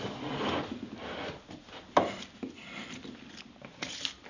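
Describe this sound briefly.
Hand carving tools, gouges and a flat blade, cutting and scraping into the wood of a hat block: many short, irregular scraping strokes with a few sharper clicks.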